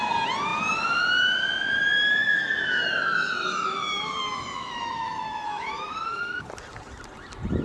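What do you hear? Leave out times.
Fire engine siren on the wail setting.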